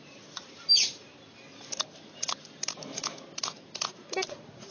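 Kitchen knife cutting through a peeled onion onto a wooden chopping board, short taps about two or three a second starting about two seconds in. A single bird chirp about a second in is the loudest sound.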